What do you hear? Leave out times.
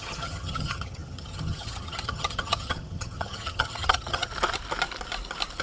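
Wire whisk clicking and scraping against a steel bowl, with quick irregular taps, as powdered milk is stirred into hot water poured in from a steel mug.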